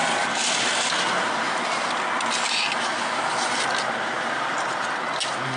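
Aluminium foil taco wrappers crinkling in short bursts as the tacos are handled and eaten, with a single sharp click about five seconds in.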